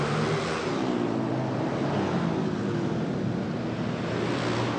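Several flat-track racing motorcycles running hard through a turn, their engine notes rising and falling.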